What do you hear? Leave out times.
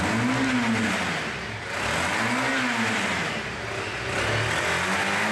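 1990 Yamaha XTZ750 Super Ténéré's parallel-twin engine idling steadily.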